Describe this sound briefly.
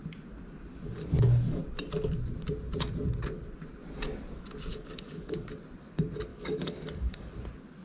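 Hard plastic parts of a tungsten-sharpener attachment being handled and fitted onto a rotary tool: irregular clicks, taps and knocks.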